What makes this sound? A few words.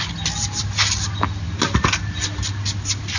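tennis ball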